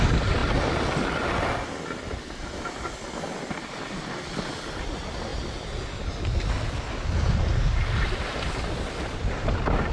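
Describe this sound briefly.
Wind buffeting an action camera's microphone while skiing downhill, with the hiss and scrape of skis on packed snow surging with each turn.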